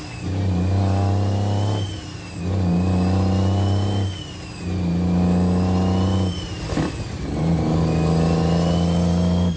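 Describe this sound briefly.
International truck's Cummins L10 diesel engine pulling through the gears.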